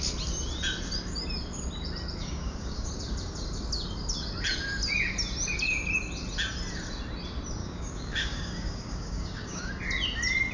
Huldenberg, Belgium - Grootbroek swamp
Grootbroek is a swamp and a pond, located in Sint-Agatha-Rode and Sint-Joris-Weert. Into the swamp, distant noise of the pond, and a blackbird singing.